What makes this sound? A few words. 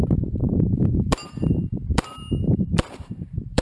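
gunshot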